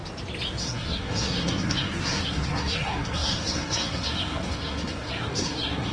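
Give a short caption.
Shallow rocky stream running with a steady rush.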